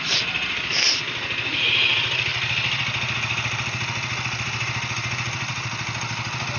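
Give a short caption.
KTM Duke 125's single-cylinder engine idling steadily.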